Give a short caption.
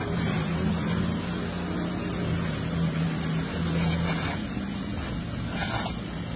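A person slurping thin noodles in spicy broth, several short slurps.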